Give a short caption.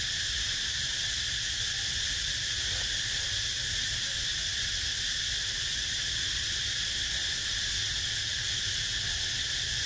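Dense, steady chorus of insects, a shrill even drone that does not change, with a low rumble underneath.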